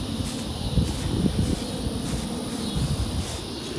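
Footsteps and the rustle of dense watermelon vines and grass as someone walks through the patch, an irregular low brushing with a few soft thuds.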